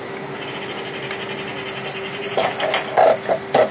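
A faint steady hum, then a few sharp taps and knocks in the last second and a half, the loudest about three seconds in.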